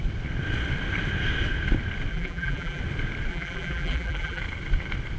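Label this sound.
skis on snow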